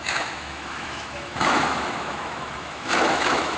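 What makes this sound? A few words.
tear gas launcher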